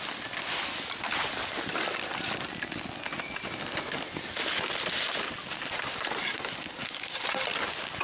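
Fire of dry twigs and sticks crackling and popping as it burns, with a denser hissing stretch about four and a half seconds in and a sharp loud pop about seven and a half seconds in.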